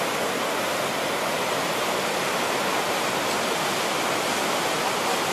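Whitewater rapids rushing steadily, an even sound of churning water.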